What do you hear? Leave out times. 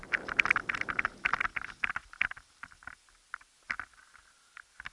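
Mountain bike clattering down a rough dirt forest trail: a fast, dense rattle of clicks from the chain and frame over tyre rumble on the dirt.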